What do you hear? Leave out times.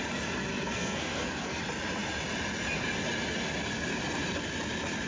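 Open-top freight wagons of a long freight train rolling past, steel wheels running on the rails with a faint high squeal.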